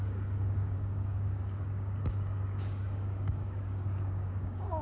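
Two sharp slaps of hands and forearms striking a volleyball in play, a little over a second apart, over a steady low rumble. A voice is heard briefly near the end.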